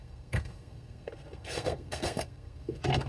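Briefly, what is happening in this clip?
Unboxing items being handled on a table.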